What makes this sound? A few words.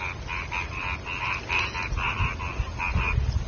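frog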